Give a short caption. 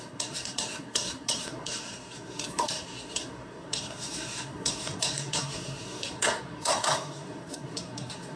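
Light clinks and knocks of a utensil and lid against a plastic food-processor bowl of milk: a scatter of small taps.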